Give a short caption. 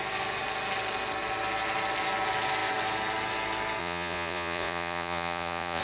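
A motorised sprayer running steadily with a many-toned machine hum.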